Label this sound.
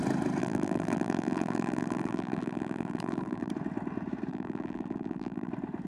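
model airplane engine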